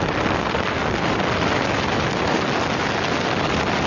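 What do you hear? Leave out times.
Motorcycle riding along a road: loud, steady wind rush on the bike-mounted microphone, mixed with engine and tyre noise.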